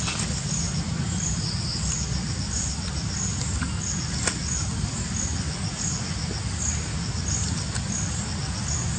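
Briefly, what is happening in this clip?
Insects chirping.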